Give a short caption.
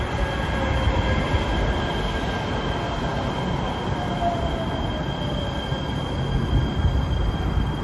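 Los Angeles Metro A Line light rail train pulling into the platform and slowing to a stop: steady rolling rumble with a thin high wheel squeal, and a motor whine that falls in pitch as it brakes.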